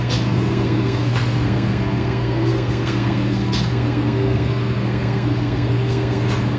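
Steady low hum, with faint held tones that come and go above it and a few soft ticks.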